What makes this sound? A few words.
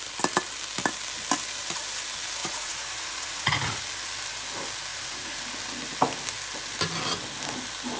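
frying pan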